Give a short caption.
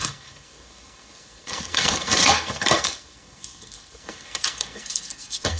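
Hands handling a plastic OO-gauge model railway coach and a length of model track on a cutting mat: irregular clicks, taps and rustles coming in clusters with short gaps between.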